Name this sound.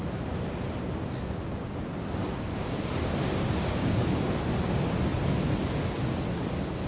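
surf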